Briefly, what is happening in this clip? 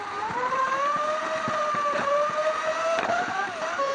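Electric motor of a 1/24-scale slot car whining as it runs on a Carrera track. The pitch falls and climbs again with the car's speed.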